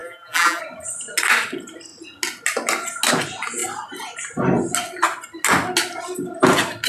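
A metal ladle scraping and knocking against a wok as chicken is stirred in coconut milk: irregular sharp clacks and scrapes, several of them loud.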